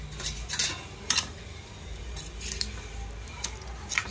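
Metal spoon clinking and scraping against the side of an aluminium pot while stirring a simmering potato-cauliflower curry: a handful of scattered light clinks over a steady low hum.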